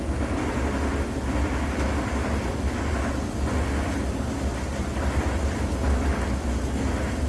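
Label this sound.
simmering pot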